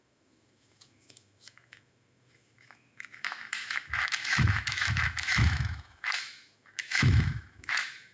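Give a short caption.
Small plastic clicks and scrapes as the propeller of a handheld mini electric fan is pulled off and a new one pressed onto the motor shaft.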